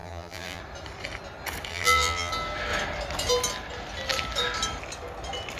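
Cowbells on grazing cows clanking irregularly, several bells of different pitch ringing on after each stroke. The strikes are sparse at first and come thicker from about one and a half seconds in.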